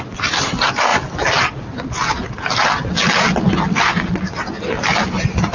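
Footsteps crunching through dry fallen leaves, a quick irregular series of crunches, about two or three a second.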